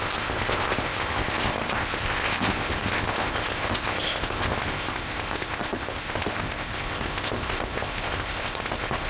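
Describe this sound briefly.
Heavy rain falling steadily on surfaces: a dense, even hiss with many sharp drop ticks all through.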